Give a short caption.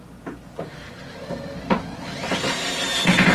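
DeWalt electric screwdriver driving a screw into a drawer slider on OSB: the motor builds up.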